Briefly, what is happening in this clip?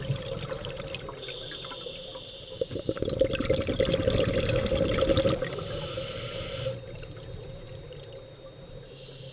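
A scuba diver breathing underwater.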